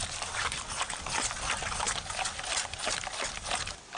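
A steel spoon clinks and scrapes against a stainless steel bowl while stirring a thick, wet spice paste of yogurt, spices and oil, in irregular strokes that stop a little before the end.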